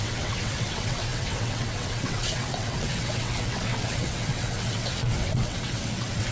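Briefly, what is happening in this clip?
Knife and utensil sounds at a cutting board during sashimi preparation: scattered clicks and knocks over a steady low hum.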